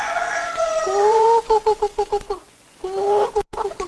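Chickens calling. A long drawn-out call is followed, about one and a half seconds in, by a quick run of short clucks, and another call comes near the end.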